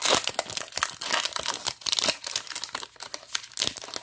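Foil hockey card pack wrapper crinkling and crackling as it is handled, in a dense run of irregular crackles that thins out near the end.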